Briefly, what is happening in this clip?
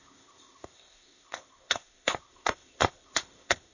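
Wooden boards handled and knocked.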